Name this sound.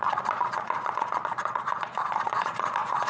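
plastic egg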